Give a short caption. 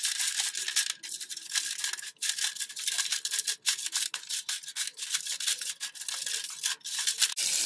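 Small rusty steel screws being scrubbed and washed in a metal tray: brush scrubbing, screws clinking against the tray, and water splashing. The sound comes in several stretches broken by short pauses.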